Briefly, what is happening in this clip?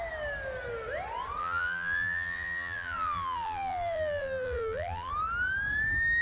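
Wailing siren of a UAZ rescue-service van, in slow up-and-down cycles.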